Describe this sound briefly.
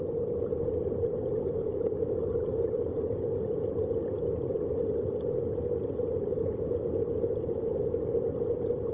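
Flowing stream water heard from under the surface, a steady low rushing.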